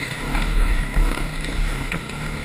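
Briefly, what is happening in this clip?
KTM dirt bike engine revving up and down over and over as the bike climbs a rocky singletrack, with frequent clatter and knocks from the rocks and brush scraping against the bike.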